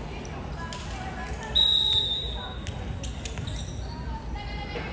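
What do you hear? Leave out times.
Indoor volleyball in a large gym.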